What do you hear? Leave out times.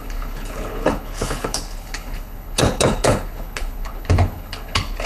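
Electric hand mixer running in a bowl of cottage-cheese batter.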